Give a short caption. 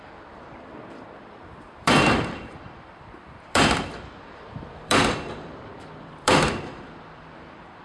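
A bat striking a Nexus City 64G plastic food-waste bin again and again in an impact test of the bin's robustness.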